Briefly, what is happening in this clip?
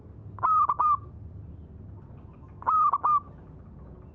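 Zebra dove (perkutut) calling.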